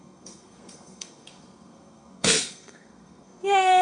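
Cork popping out of a sparkling wine bottle: one sharp pop about two and a half seconds in, after a few faint clicks as the cork is worked loose by hand. Near the end a person lets out a long, high-pitched celebratory "woo".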